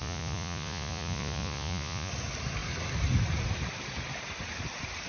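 Water spilling from a rock waterfall feature into a swimming pool, a steady rush, with a low rumble underneath that drops away about three and a half seconds in.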